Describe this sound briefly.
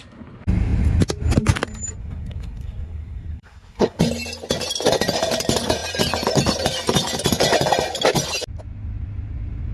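A car tyre rolling over and crushing objects, plastic among them.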